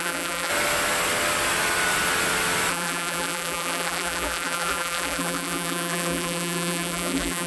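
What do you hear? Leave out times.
Yamaha Y15ZR's 150 cc single-cylinder four-stroke engine with an aftermarket Uma Racing exhaust, run up through the gears on a chassis dyno. The revs climb and drop sharply at each of about four upshifts, hold high.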